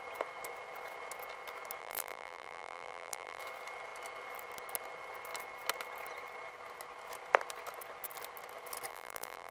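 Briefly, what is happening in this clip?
LEGO bricks and assembled pieces clicking and clattering as they are handled and set down on a baseplate, in scattered light clicks with a few sharper knocks, over a faint steady hum.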